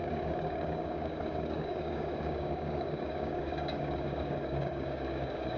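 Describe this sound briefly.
Mini bike's small gas engine running under way, its pitch slowly rising and falling a few times as the throttle opens and eases off.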